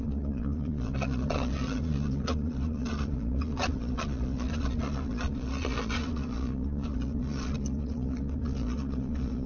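Eating and food-handling noises: light scraping and a few scattered clicks, over a steady low hum.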